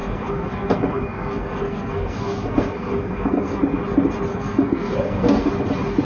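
Marker pen writing on a whiteboard: short, irregular strokes and taps of the tip as words are written out.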